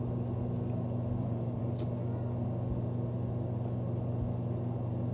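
Steady low mechanical hum of room background noise, such as an appliance or fan, with one faint click about two seconds in.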